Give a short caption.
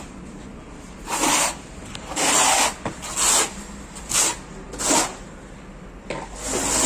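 Steel notched trowel scraping and combing cement tile adhesive across a concrete floor.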